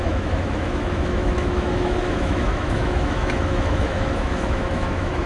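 Evergreen A-class container ship Ever Ace passing close under way: a deep, steady rumble from its engine and funnel exhaust, with a steady hum above it.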